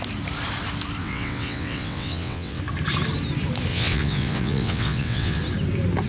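Small birds chirping over and over, short high chirps, above a low steady rumble that gets louder about halfway through, with a few faint rustles.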